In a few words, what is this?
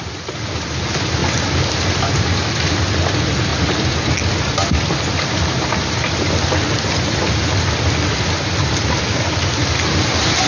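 rain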